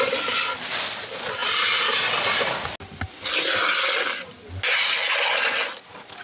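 Milk squirting from a cow's teats into a pail during hand milking: hissing streams coming in runs of about a second, with a couple of dull knocks from the pail.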